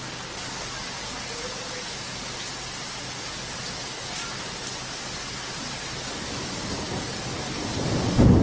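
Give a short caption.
Heavy rain falling in a steady hiss.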